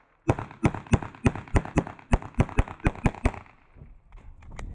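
9mm Glock competition pistol fired in a fast string of roughly fifteen shots, mostly in quick pairs, over about three seconds; a short pause follows while the shooter moves, then shots begin again near the end.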